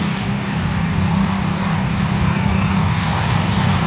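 Steady background rumble of motor traffic, with a constant low hum over a wash of noise and no distinct events.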